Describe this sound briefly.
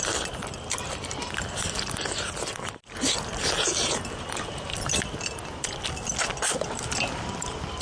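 Eating by hand: chewing on chicken paya (chicken feet) with rice, among many small sharp clicks and jingles from metal bracelets and neck chains.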